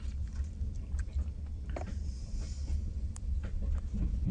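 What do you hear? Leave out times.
Passenger train heard from inside the carriage as it pulls out of a station.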